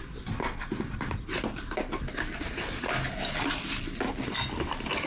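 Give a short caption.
Scattered light knocks, clicks and rustles of objects being handled and set down on a tabletop: a mate cup, a metal vacuum bottle and a small cardboard box.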